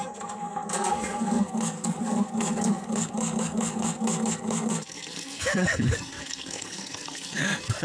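Rapid, even mechanical clatter, about five strokes a second over a steady hum, stopping about four and a half seconds in. A man then laughs twice.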